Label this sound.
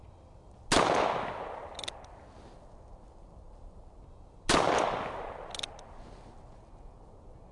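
revolver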